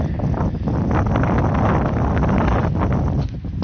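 Wind buffeting the microphone, a steady low rumble that eases briefly about three and a half seconds in.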